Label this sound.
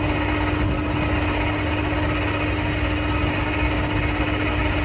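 lathe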